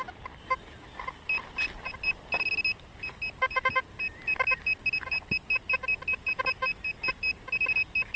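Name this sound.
metal detector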